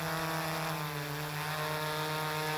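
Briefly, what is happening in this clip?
H4 680 multirotor drone's electric motors and balanced propellers running in flight, heard from the drone's own camera: a steady buzzing hum of many stacked tones.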